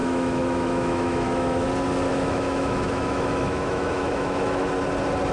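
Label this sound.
jet ski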